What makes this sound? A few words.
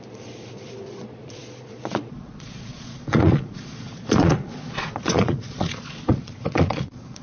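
slime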